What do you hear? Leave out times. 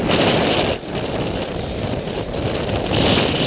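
Wind buffeting the microphone of a camera carried by a moving skier, mixed with the hiss of skis sliding over snow.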